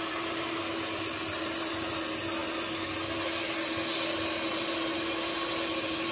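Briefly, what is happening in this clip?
Vacuum motor running steadily with a constant hum, with no change in pitch or level.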